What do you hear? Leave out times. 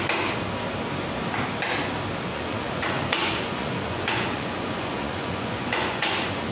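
Hammer striking a chisel to cut out the broken threaded stub of a valve left inside a wall water-pipe fitting. Sharp metal taps come at irregular intervals.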